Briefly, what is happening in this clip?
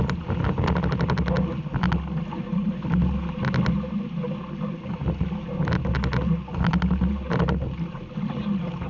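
Wind buffeting the microphone over open water during a jukung sailing race, a gusty low rumble with frequent sharp knocks and slaps from the boat and water.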